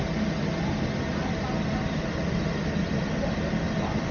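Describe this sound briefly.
Steady rumble of a fifth-generation Peak Tram funicular car running along its track, heard from inside the cabin, with a faint steady whine over it.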